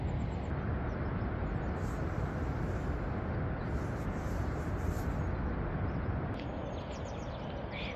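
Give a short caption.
Small birds chirping at dawn, short high calls repeated in runs, over a steady rushing background noise. The background shifts abruptly several times.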